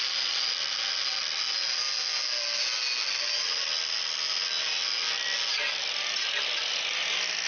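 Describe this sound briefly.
Angle grinder running steadily under load, its disc grinding along the edge of a sheet-metal cover: a loud rasping grind with a high whine over it, and a few brief knocks as the disc catches the metal.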